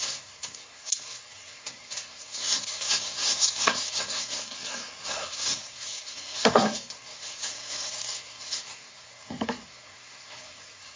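Crinkling rustle of a plastic bread bag being handled, with two short knocks about six and a half and nine and a half seconds in, over a faint low hum.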